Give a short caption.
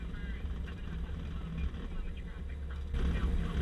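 Cockpit noise of a Piper Navajo's twin piston engines and propellers, a steady low drone during the landing roll.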